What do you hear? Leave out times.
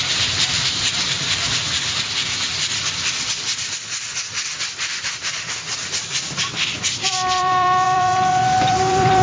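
Steam locomotive whistle: a blast, a short break.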